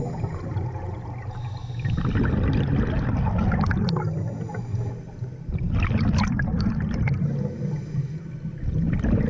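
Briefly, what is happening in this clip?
Scuba diver breathing underwater through an open-circuit regulator.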